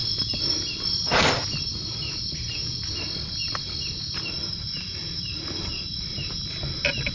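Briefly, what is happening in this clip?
A night insect chorus trills steadily, a high-pitched drone with a fast, regular chirp running under it, while footsteps scuff along a dirt trail. A few sharp knocks and clicks cut through.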